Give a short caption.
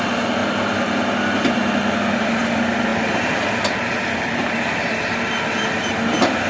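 Wheeled Hitachi excavator's diesel engine running steadily under hydraulic load as it digs soil and dumps it into a tractor trolley, with a few short clunks from the bucket and falling dirt.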